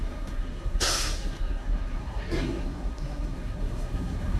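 Steady low rumble of street traffic, with one short, sharp hiss about a second in.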